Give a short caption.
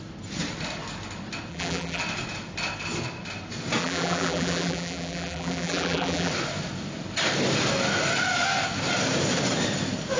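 A wheeled stainless-steel rack stacked with plastic mouse cages being pulled out of an autoclave: wheels rolling, cages rattling, a few brief squeaks, and several sharp metal clanks and bangs.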